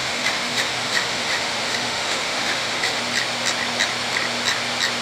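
Light clicks of a computer mouse scroll wheel, fairly evenly spaced at about three a second, over a faint steady electrical hum.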